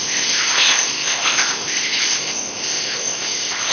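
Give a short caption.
Folded paper being flexed in the hands, with a few short rustles and crackles as it is opened and squeezed shut, over a steady faint high hiss.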